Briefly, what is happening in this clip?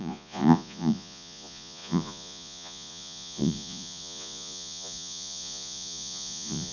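Wooden beehive frames knocking and scraping against the hive box as they are pried loose and lifted out.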